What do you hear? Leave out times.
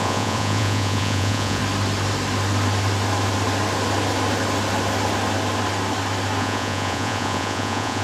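Hoover Dynamic Next washing machine in its final spin, the drum turning at high speed with a steady motor hum and whine.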